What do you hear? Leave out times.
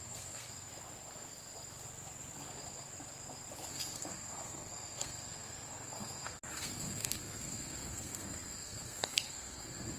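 Insects calling.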